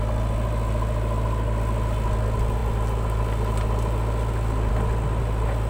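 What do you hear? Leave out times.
Diesel engine of a JCB 3DX backhoe loader running steadily while its backhoe arm digs soil.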